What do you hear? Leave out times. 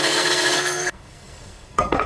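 A few sharp metal clicks and clinks of parts being handled.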